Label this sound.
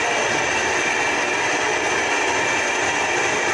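gas burner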